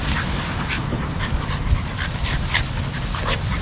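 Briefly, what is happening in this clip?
American Bully puppies yipping and whimpering in short, scattered squeaks as they play-fight, over a steady low rumble.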